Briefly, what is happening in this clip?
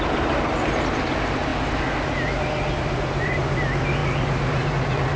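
Distant Class 56 diesel-electric locomotive, its engine droning steadily and growing slightly louder as it approaches.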